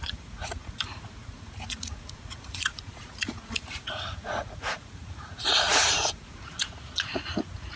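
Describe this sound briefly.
A boy chewing and eating with stick chopsticks from a clay bowl: irregular short clicks and smacks throughout.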